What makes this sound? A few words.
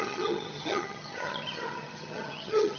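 animal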